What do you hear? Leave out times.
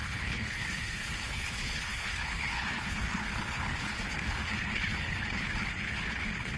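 Steady rush of slipstream wind and aircraft engine noise at the open door of a skydiving plane, buffeting the camera's microphone.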